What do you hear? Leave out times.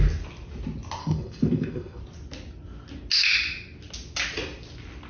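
A puppy's paws thudding and claws clicking on a small wooden board and a hard plank floor.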